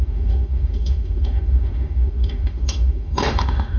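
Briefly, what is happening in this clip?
A few small sharp clicks and taps from parts being handled in an opened cordless-tool battery pack.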